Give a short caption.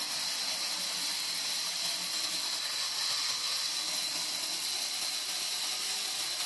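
Band saw blade running through a thick wooden slab: a steady, faint hiss with a high whine, and a few light ticks.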